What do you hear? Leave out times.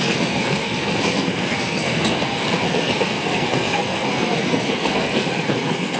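Double-stack container freight wagons rolling past at speed: a dense rumble and rattle of steel wheels on rail with rapid clicks.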